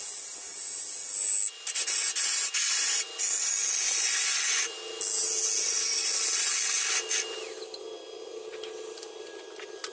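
Sandpaper hissing against a figured walnut bowl spinning on a wood lathe, in three strokes of about two seconds each. After that the lathe runs on alone with a steady hum.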